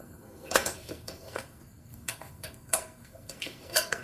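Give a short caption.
Light metallic clinks and knocks from a Volkswagen Beetle rocker arm assembly, 1.4-ratio rocker arms and shims on their shaft, being worked by hand onto the cylinder head studs; about a dozen irregular clicks with gaps between them.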